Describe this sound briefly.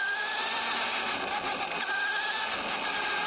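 Radio-controlled off-road car's motor and drivetrain whining, the pitch rising and falling again and again as it speeds up and slows down, over a steady rushing noise.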